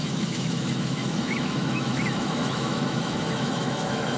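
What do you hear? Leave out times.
Excerpt of an electroacoustic soundscape built from Mixtec landscape recordings: a low steady rumble and hum under a hiss.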